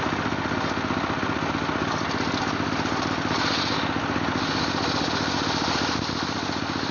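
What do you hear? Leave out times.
Engine-driven homemade circular saw (serkel) running under load as its blade rips through medang timber: a steady engine drone with the blade's cutting hiss, which swells and eases a few times as the wood is fed.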